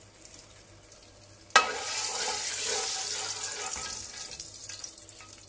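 Hot oil with salt in it sizzling in a karahi as a slotted spoon is stirred through it. It starts suddenly with a sharp knock about one and a half seconds in and dies away over the next few seconds.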